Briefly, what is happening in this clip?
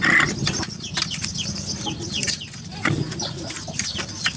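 Clicks, knocks and metallic taps of a spanner and hands working the clamp bolts on a submersible water pump's plastic housing.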